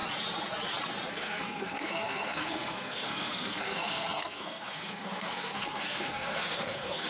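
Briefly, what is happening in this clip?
Insects shrilling in a steady, high-pitched drone.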